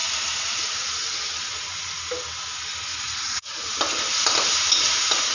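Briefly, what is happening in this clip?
Shrimp, garlic, onion and tomato sizzling in hot oil in a steel wok while a metal spatula stirs and scrapes the pan.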